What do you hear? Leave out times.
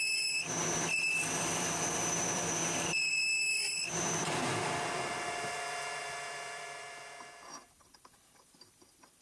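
Metal lathe running with a steady whine as it turns down a steel shaft.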